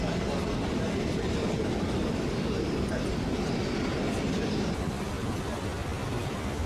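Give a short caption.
Jet airliner's engines at takeoff power.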